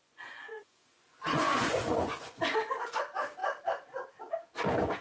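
Husky-malamute dog vocalizing in a string of whining, talking-style sounds, starting loudly about one and a half seconds in and rising again near the end.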